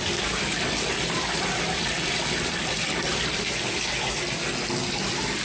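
Bath tap running, water pouring into a filling bathtub with a steady splashing hiss.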